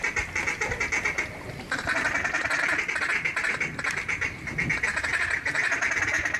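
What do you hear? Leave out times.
Rapid duck quacking and chatter in long, fast runs, broken by a few short pauses.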